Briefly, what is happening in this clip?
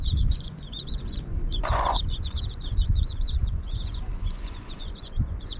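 A brood of chicks peeping without a break in quick, high chirps. A hen clucks several times over them.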